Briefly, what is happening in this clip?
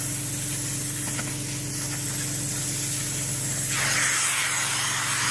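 Truck-mounted upholstery cleaning unit running with a steady low hum through the hose, while the hand wand sprays and vacuums water out of microfiber fabric.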